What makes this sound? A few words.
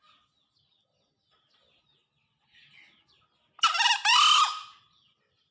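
junglefowl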